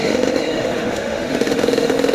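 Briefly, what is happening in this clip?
Yamaha YZ250 single-cylinder two-stroke dirt bike engine under way on the trail. It revs up and eases off again and again as the throttle is worked.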